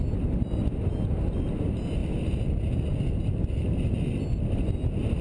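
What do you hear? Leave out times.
Wind rushing over the microphone of a paraglider pilot's camera in flight: a steady low rumble.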